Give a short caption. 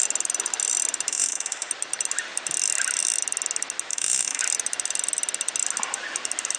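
Fishing reel being cranked to retrieve a lure: fast, fine clicking from the reel in spells, with short pauses between them.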